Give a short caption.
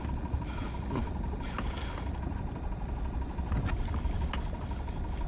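Boat engine idling, a low steady hum.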